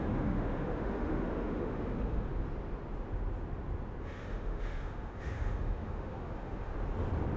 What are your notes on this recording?
Under St Johns Bridge, parking lot, midafternoon, crow, recorder on car hood, 3 folks present